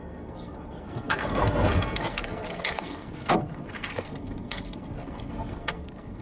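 Road noise inside a moving car, with a rushing rumble about a second in, then four sharp knocks spread over the next few seconds, the loudest about three seconds in.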